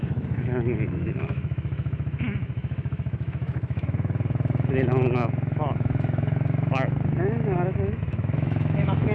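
Motorcycle engine running steadily as it rides along, getting louder about halfway through. Snatches of a person's voice come through over it a few times.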